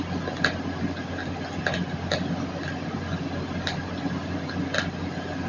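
Slate pencil crunching as it is chewed: sparse, sharp crisp clicks at an irregular pace of about one a second, over a faint steady hum.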